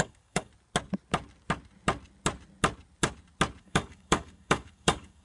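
Hammer driving a nail into a wooden fence board: a steady run of about fifteen blows, roughly two and a half a second.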